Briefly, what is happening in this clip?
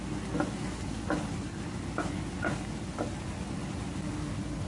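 A wooden spatula knocking against a stainless steel pan while stirring chicken gizzards: about ten sharp taps at uneven intervals.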